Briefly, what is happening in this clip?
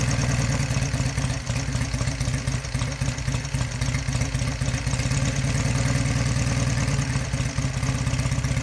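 1952 Royal Enfield motorcycle engine running at a steady idle, firing evenly. Its overhead valve gear and top end have just been rebuilt and still need a little adjustment.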